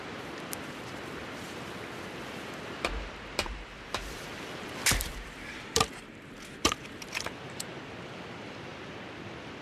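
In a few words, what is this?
saw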